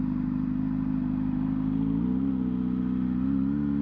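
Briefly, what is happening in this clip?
Engine of a Kawasaki ZX-6R sport bike, heard from the rider's seat while riding. It holds steady revs for long stretches.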